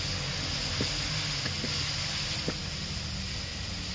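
Stir-fried vegetables sizzling in a hot metal wok just after soy sauce is poured in. A few light knocks of a wooden spatula against the pan are heard.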